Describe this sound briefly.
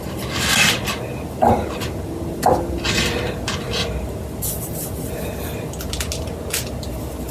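Chef's knife cutting through salt cod on a plastic cutting board: scraping cuts and scattered knocks of the blade and the pieces.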